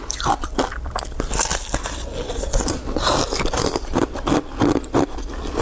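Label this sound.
ice eating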